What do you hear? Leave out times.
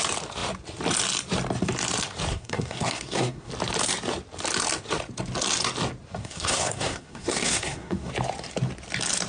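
Thick blue slime in a glass dish, topped with paper labels, being pressed and kneaded by hand: crinkling paper and a quick run of sharp crackling pops and squishes from the slime.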